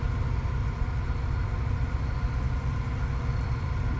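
Car engine idling or creeping at low speed, a steady low rumble.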